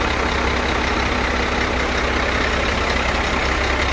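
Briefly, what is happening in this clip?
Scania P114 dump truck's 11-litre six-cylinder diesel running steadily at idle.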